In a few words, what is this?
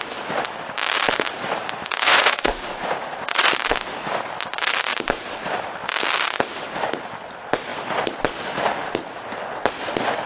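firework cake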